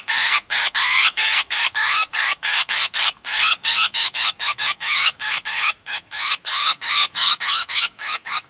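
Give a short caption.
Drongo calls.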